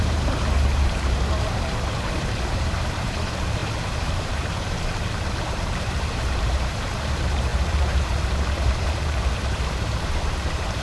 Rijeka, pl. Ivan Zajc, Fontana